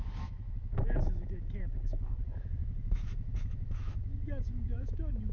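ATV engine idling with a steady low rumble, with a short louder sound about half a second in. From about one and a half seconds in, a man's voice makes wordless sounds close by.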